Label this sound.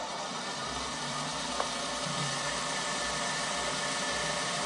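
metal lathe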